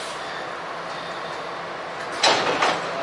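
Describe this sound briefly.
Electric commuter train standing at a station, heard from the cab.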